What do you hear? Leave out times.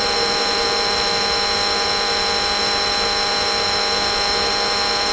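Steady electrical hum and whine with several constant tones.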